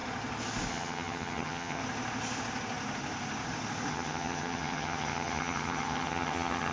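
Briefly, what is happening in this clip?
Fire engine's diesel engine idling steadily.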